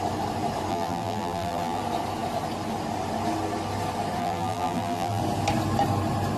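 Steady mechanical hum from a running kitchen appliance, with two sharp metallic clinks about five and a half seconds in as the empty tomato tins are handled.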